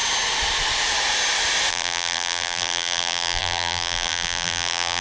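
Corded electric drill running while drilling into a board: a loud, steady high motor whine. Its pitch dips and recovers about three and a half seconds in, then falls near the end as the drill slows.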